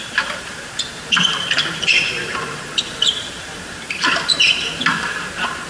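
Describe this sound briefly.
Frontenis play on a fronton court: irregular sharp cracks of the rubber ball struck by rackets and hitting the wall and floor, mixed with short high squeaks of players' shoes on the court surface.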